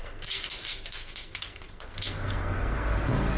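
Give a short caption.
A kitchen tap running a thin stream into a stainless steel sink.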